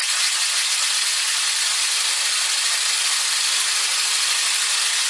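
A 3D-printed nutating disk air engine running on compressed air and spinning a propeller: a steady, even hiss of rushing air that starts abruptly. The builder says the sealing around the disc and the middle gap isn't perfect.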